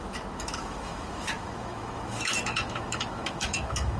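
Light metal clicks and clinks of a steel bicycle carrier rack's handlebar brackets and fittings being handled and hooked on, irregular, with one louder ringing clink about halfway through.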